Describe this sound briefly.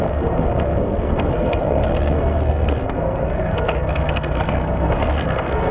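A side-by-side UTV's engine running while driving a dirt trail.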